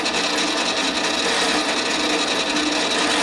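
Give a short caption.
Mini lathe running steadily as a half-inch drill bit feeds into spinning brass stock, a continuous whine with the scraping of the cut.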